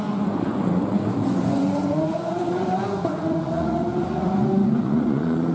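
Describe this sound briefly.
Several race car engines lapping a circuit at once, their pitches rising and falling as they accelerate, shift and brake, with no let-up.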